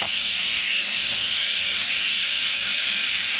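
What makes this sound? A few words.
robot motor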